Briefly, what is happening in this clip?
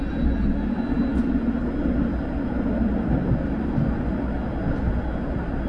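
Vario LF2+ low-floor tram pulling away and running on the track.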